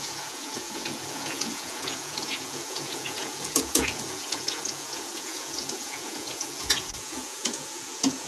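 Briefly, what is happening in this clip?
Poha and potato cutlets deep-frying in hot oil in a kadai.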